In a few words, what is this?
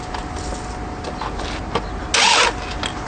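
power drill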